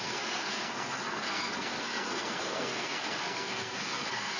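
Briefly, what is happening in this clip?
Norfolk Southern coal train's steel hopper cars rolling past close by: a steady rumble and clatter of wheels on the rails.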